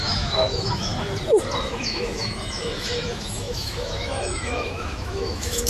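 Small birds chirping and twittering in short high calls, with one short, loud squeak falling in pitch about a second in.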